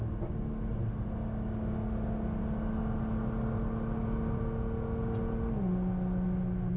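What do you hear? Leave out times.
Cabin sound of a tuned Nissan GT-R's twin-turbo V6 cruising at highway speed: a steady engine drone over road rumble.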